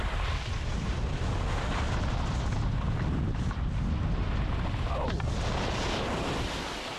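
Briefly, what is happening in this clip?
Wind buffeting the microphone and skis running over chopped-up snow as a skier moves steadily downhill. The rushing is loud and continuous.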